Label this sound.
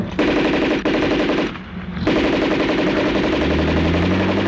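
machine gun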